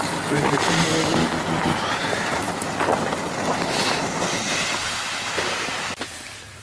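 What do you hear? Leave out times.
Plastic sled base of a pop-up ice shanty scraping and grinding as it is dragged across lake ice, with a few knocks along the way.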